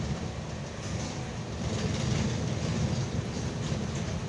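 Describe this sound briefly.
Interior running noise of a Solaris Urbino 18 III articulated city bus driving on a snow-covered street.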